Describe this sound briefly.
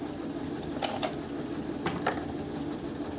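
Steady hum of plastic-moulding workshop machinery running, with a couple of sharp metallic clicks from the steel hand mould being handled.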